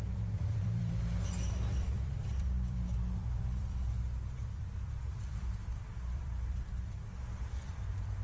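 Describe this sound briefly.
A steady low rumble, like machinery or a motor running, with no clear rhythm or change in pitch.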